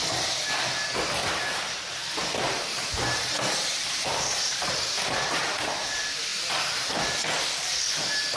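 Small electric radio-controlled cars racing on a carpet track: a steady whirr of motors and tyres, broken by frequent sharp knocks and clacks as cars hit each other and the track's edge boards. Short high beeps sound now and then.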